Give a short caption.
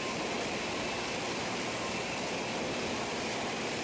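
Steady, even machinery noise from a cup filling and sealing line, with a faint high whine in the first part.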